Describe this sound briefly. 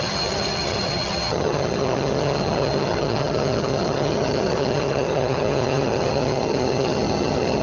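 Steady in-flight cabin noise inside a B-52 bomber's crew compartment: dense engine and airflow noise with a faint steady high tone.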